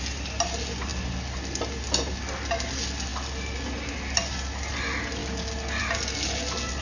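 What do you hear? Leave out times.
Stuffed spiny gourd (kantoli) halves shallow-frying in oil in a non-stick pan give a steady sizzle. Scattered sharp clicks come from steel tongs tapping the pan as the pieces are lifted out.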